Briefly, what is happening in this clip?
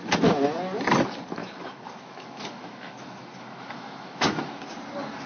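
Clicks, knocks and rustling as people get out of a parked car.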